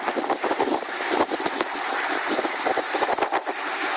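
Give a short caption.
Steady rushing noise of floodwater pouring across the ground, with wind buffeting the microphone in frequent sharp bumps.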